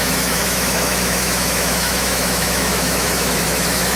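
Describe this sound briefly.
Old corn sheller running steadily.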